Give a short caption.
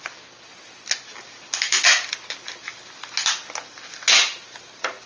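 Handling noise from a stripped DJI Phantom 4 battery pack and its plastic casing parts being turned over and moved.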